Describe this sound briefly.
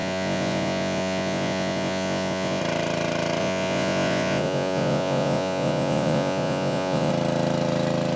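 Engine of a large-capacity water pump running steadily at constant speed.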